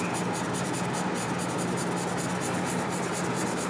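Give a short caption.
Pencil scratching on paper in rapid, continuous back-and-forth shading strokes, laying down a dark tone.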